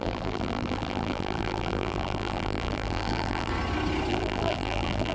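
Steady low rumble of outdoor market noise with faint distant voices mixed in, cut off abruptly near the end.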